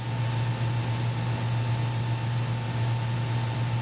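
Mooney M20K's engine and propeller droning steadily in flight, heard from inside the cockpit as an even low hum with faint steady higher tones.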